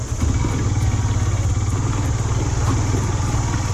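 Motorcycle engine running at low speed on a rough, rocky dirt track. It dips briefly just after the start, then carries on steadily.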